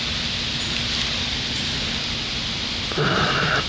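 Steady background hiss, then near the end a short, louder breath close to the microphone, lasting under a second.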